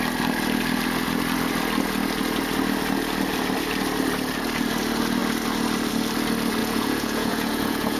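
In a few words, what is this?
outboard motor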